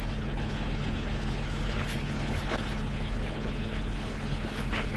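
Steady low electrical hum in a kitchen, with a few faint taps now and then.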